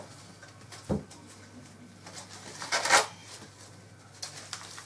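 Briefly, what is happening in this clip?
Fresh sweet corn husks being torn and peeled off the cob by hand: short, crisp tearing rustles, three or four strokes, with a couple of soft knocks in between.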